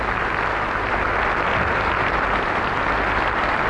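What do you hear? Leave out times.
Audience applauding, greeting the pianist as she returns to the platform.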